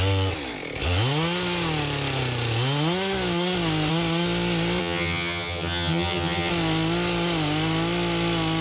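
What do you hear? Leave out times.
Two-stroke Stihl chainsaw idling.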